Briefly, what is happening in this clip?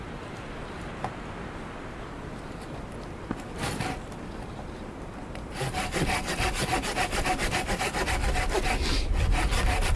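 Hand saw cutting through a dead log in quick, even back-and-forth strokes.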